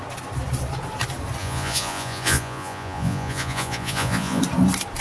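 Plastic clicks and knocks as the two halves of a mini cooler's pink plastic blower housing are pulled apart and handled, the loudest a sharp click about two and a half seconds in, over a steady low rumble.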